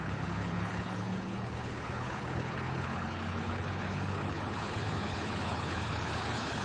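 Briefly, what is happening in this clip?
Street traffic.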